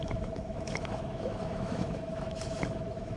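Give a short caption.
Small fishing boat's motor running at a steady speed, a constant hum under the splash and rush of water against the hull, with a few light knocks.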